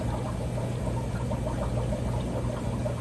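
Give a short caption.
Aquarium water circulating: a steady trickle and gentle bubbling of water, over a low steady hum.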